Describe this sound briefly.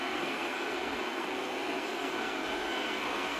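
TP-Link Tapo RV30 Plus robot vacuum running, its suction fan giving a steady hum with a thin whine.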